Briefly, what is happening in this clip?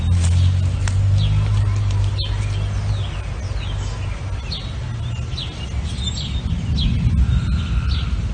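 Songbirds chirping and singing, many short quick chirps, over a steady low rumble.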